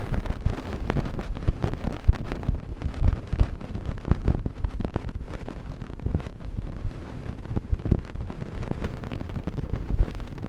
Sound effects > Objects / House appliances
stylus rotating on ungrooved vinyl record 2
ungrooved vinyl record crackle transferred with an Audio-Technica LP120 turntable